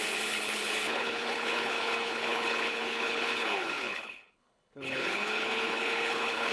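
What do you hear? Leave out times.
Bajaj GX 3701 750-watt mixer grinder running, grinding dry rice into powder in its small steel jar, with a loud steady motor whine.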